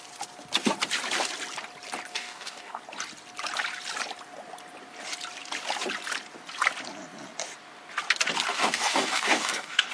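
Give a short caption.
A pit bull mix wading and splashing in a shallow plastic kiddie pool, sloshing the water as it noses balls around.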